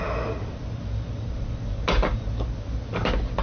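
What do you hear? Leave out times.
Sharp clicks and light knocks from a small black card box and a stack of trading cards being handled and set down on an aluminium case.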